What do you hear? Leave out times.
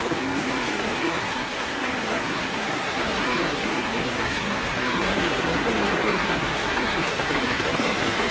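Rain pouring steadily on a car.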